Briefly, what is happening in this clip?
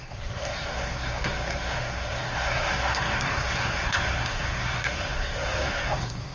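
Spoons clinking now and then against ceramic plates and bowls during a meal, over a steady low hum.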